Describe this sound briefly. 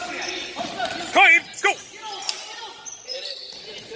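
Youth basketball game in an echoing gym: a ball bouncing on the hardwood court and sneakers squeaking in short sharp chirps, over the voices of players and spectators.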